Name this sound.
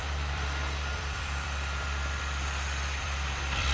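forestry machine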